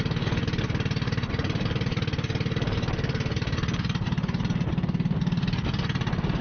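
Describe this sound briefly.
Motorized outrigger boat's engine running steadily while the boat is underway.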